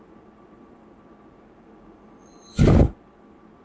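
A single short exhale, a rush of air lasting about half a second near three seconds in that swells and then cuts off; the rest is near silence.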